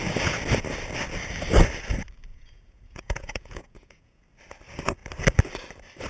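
A dense rush of noise that cuts off suddenly about one and a half seconds in, followed by scattered knocks and clicks of a GoPro camera in its housing being handled.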